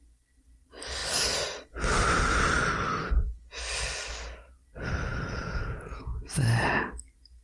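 A man breathing slowly and deeply into a close microphone: two long breaths in and out, then a short voiced sigh near the end, as he leads a deep-breathing calm-down.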